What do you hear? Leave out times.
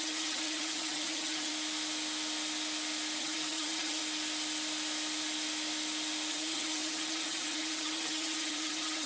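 Vacuum cleaner running steadily through a long metal wand and brush nozzle, a constant drone with one strong steady tone under a dense hiss.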